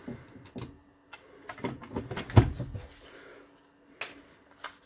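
Hard plastic clicks and knocks as a DeWalt 18V battery pack's casing is handled and fitted back together. The heaviest knock comes about two and a half seconds in.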